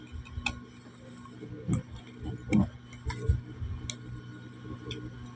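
Metal spoon tapping and clicking against a plastic jar lid: a handful of scattered light clicks, the loudest about two and a half seconds in.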